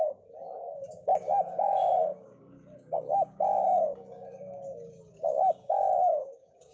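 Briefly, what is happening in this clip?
Spotted dove cooing over and over.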